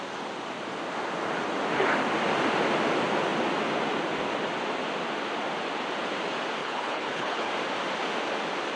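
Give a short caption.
Calm ocean surf: small waves breaking and washing up on the shore.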